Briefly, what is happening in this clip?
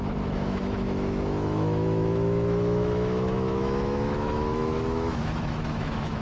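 Ducati Panigale V2's 955 cc Superquadro V-twin at racing speed.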